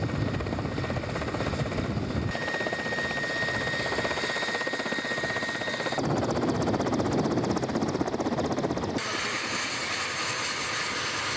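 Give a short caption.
A helicopter running: a steady engine-and-rotor noise with a faint whine.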